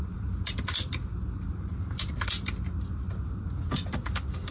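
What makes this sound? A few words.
pipe cutter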